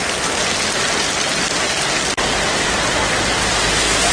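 Heavy rain pouring onto a wet tarmac road, a steady dense hiss. It is broken once, a little past halfway, by a brief dropout.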